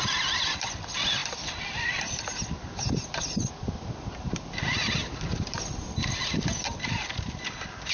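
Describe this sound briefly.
Traxxas Summit RC truck's electric motor and gearbox whining, the pitch rising and falling as it speeds across ice.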